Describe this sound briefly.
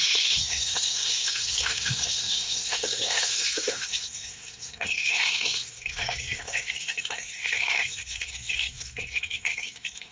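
Fish pieces deep-frying in hot oil in a wok.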